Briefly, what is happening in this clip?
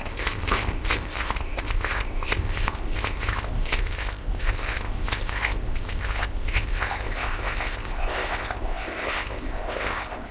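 Small waves slapping and sloshing against a kayak hull in quick irregular splashes, with wind rumbling on the microphone.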